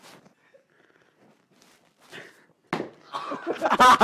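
A sudden slap-like hit about three seconds in after near-quiet, followed at once by loud vocal outbursts, men crying out and laughing during a scuffle.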